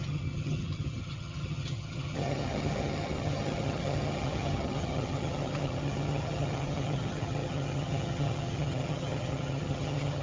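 A steady low mechanical hum with a constant drone. About two seconds in, a brighter hiss joins it and continues.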